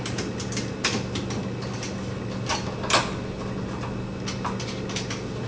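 Light, scattered clicks and small scrapes of a screwdriver working a GFCI outlet's terminal screw as the white wire is tightened in, with a faint steady hum underneath.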